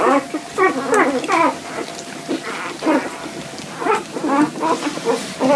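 Newborn Labrador retriever puppies squeaking and whimpering while they nurse, in short high cries about two a second.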